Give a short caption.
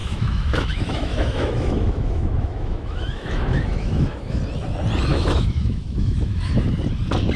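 Large electric RC truck being driven, its motor whining up and down in pitch with repeated bursts of throttle. Heavy wind noise on the microphone runs underneath.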